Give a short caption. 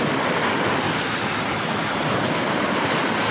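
Wind buffeting the microphone over small waves washing on the shore, in gusts.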